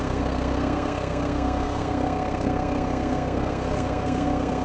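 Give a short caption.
Small outboard motor on a kayak running steadily under way, with a constant engine drone.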